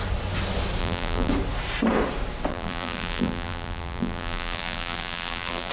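Large paper poster sheets being handled on a whiteboard: scattered taps and rustling, a sharper knock about one and a half seconds in, and a longer sliding rustle of paper near the end.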